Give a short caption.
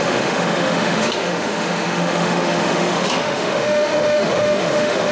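Butler metal planer running as it cuts dovetails in forging saddles.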